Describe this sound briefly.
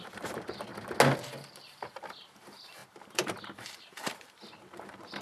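Plastic door-panel retaining clips snapping loose as a truck's inside door panel is pulled away from the door, with knocks and rattles of the panel being handled. Sharp separate snaps come at irregular intervals.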